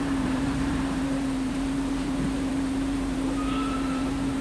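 A steady hum holding one pitch over an even background hiss, with a faint brief higher tone a little before the end.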